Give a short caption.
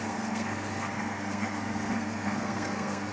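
Horizontal pellet press with a 4 mm die running steadily with a constant mechanical hum, as feed pellets pour from its chute into a tub.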